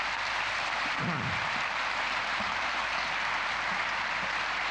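Audience applauding steadily, with a brief voice heard about a second in.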